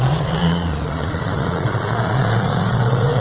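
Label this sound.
motorcycle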